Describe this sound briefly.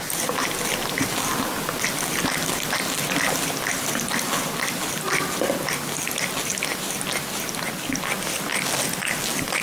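Cat licking its front paw while grooming.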